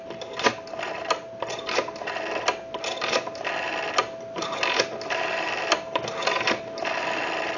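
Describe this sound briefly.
Western Electric rotary telephone dial being wound and released digit after digit, each return sending out a quick run of clicks as it pulses out the number. A steady tone runs underneath.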